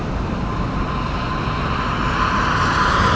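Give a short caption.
A high-speed electric train passing on an elevated viaduct.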